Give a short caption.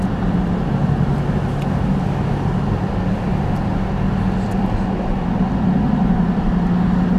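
Engine and tyre noise heard from inside a moving vehicle, the engine's low note shifting up and down in steps.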